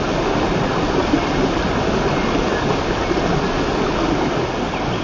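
Fast, shallow stream running over rocks: a steady rush of water. Near the end a few short, high, falling notes come in over it.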